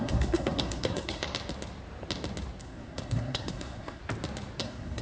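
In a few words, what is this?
tapping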